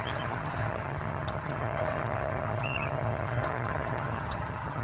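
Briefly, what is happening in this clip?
A large group of guinea pigs feeding on the ground, with faint munching and rustling.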